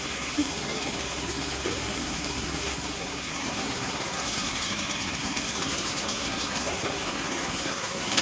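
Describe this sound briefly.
Small engine on a portable bandsaw sawmill idling steadily, with a couple of light knocks while the white oak log is handled on the mill bed.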